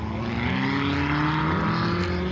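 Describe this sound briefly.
Fiat Uno Turbo's turbocharged four-cylinder engine revving hard through the gears, its pitch climbing and dropping with each shift.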